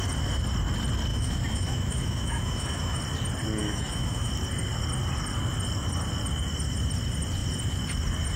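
Insects, likely crickets, chirping steadily in a high, fast-pulsing trill over a low steady rumble.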